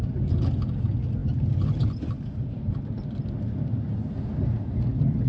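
A minibus driving along, heard from inside the cabin: a steady low engine and road rumble, with a few light knocks and rattles now and then.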